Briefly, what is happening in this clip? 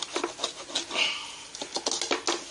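Pizza cutter wheel rolling through a baked pizza, its metal wheel scraping and clicking against a stainless steel plate in repeated strokes.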